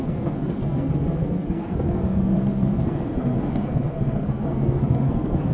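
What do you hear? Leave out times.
Car driving on the road: steady engine and road noise.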